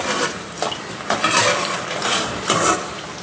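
Slotted steel spatula scraping and clinking against a metal kadai while scooping fried thattai out of hot oil, a few irregular clinks over a faint sizzle of the oil.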